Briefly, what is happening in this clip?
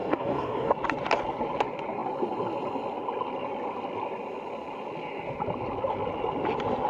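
Scuba divers' exhaled air bubbles and regulator breathing heard underwater: a continuous muffled bubbling and gurgling.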